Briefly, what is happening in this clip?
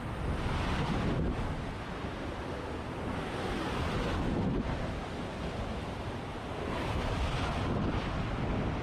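Water rushing and splashing along a water slide, with heavy wind buffeting on a rider-carried camera's microphone; the noise swells and eases several times as the rider slides down.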